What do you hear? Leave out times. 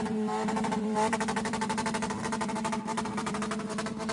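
Car engine revving.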